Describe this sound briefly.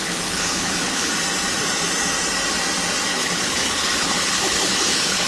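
Ivatt Class 2MT steam locomotive standing, with a steady hiss of escaping steam.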